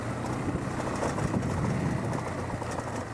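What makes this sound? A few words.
motorcycle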